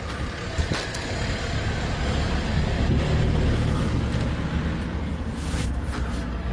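Low, steady rumbling background noise inside a parked car, with a few light clicks as a laptop is worked through its menus.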